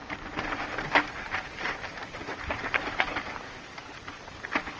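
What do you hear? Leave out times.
Mountain bike rattling and its tyres crunching over a rocky dirt trail at slow speed: an irregular string of sharp clicks and ticks.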